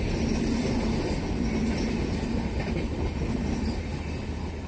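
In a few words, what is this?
passing train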